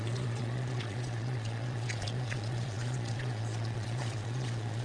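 Shrimp in garlic-butter sauce simmering in a pan, a soft even bubbling hiss with faint scattered ticks, over a steady low hum.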